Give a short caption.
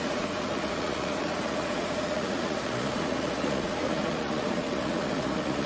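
Steady city street traffic noise: vehicle engines running and idling under a constant hum.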